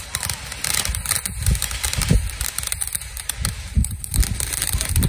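Ground fountain firework spraying sparks: a steady hiss with many quick, sharp crackles.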